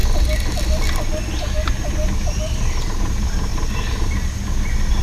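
Wild animal calls: a rapid series of short, rising notes, about four a second, stops about two and a half seconds in. A slower series of higher calls repeats throughout, over a low steady rumble.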